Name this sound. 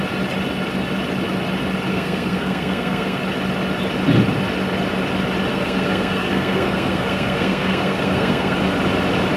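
vehicle engine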